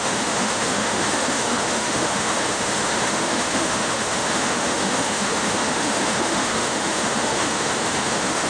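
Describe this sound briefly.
Water rushing and splashing over rocks in a waterfall and stream.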